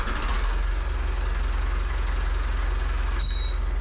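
Renault 70-34 tractor's diesel engine running steadily right after starting, with a fast even firing beat. About three and a half seconds in, a high-pitched whine comes in on top of it.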